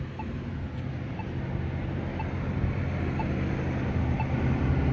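Polara iN3 crosswalk push button's locator tone: short ticks about once a second. Under them runs the rumble of a road vehicle's engine, growing louder toward the end.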